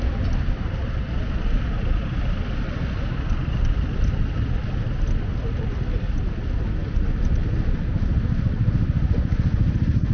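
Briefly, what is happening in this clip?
Low rumble of wind on the microphone and bicycle tyres rolling on asphalt during a ride.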